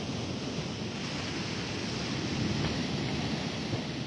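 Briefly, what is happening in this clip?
Steady rushing of wind and sea surf, with wind buffeting the microphone and a faint click or two.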